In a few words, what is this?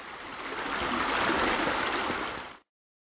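running water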